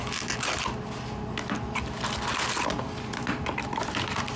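Packs of 2020-21 Upper Deck Series 2 hockey cards being handled and set down on a table: their wrappers crinkle in short rustles, mixed with irregular light clicks and taps.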